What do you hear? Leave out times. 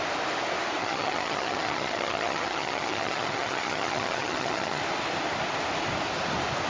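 Rushing water of a wild river running over a stony bed and rapids, a steady rush.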